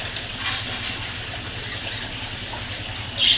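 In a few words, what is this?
ambience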